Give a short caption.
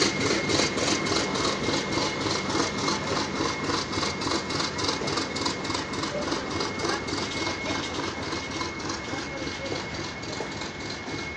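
TEM2 diesel-electric shunting locomotive passing close by with a container train.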